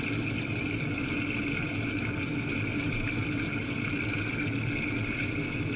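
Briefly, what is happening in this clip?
Washing machine running through its wash, heard from inside the drum among the wet laundry: a steady machine hum with churning water, unchanging throughout.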